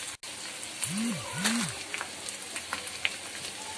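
Spice paste frying in oil in a steel kadai, with a steady sizzle and a few faint clicks. About a second in, two short low tones rise and fall.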